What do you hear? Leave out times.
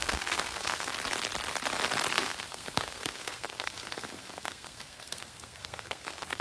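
Steady rain falling on pavement and street, an even hiss of drops.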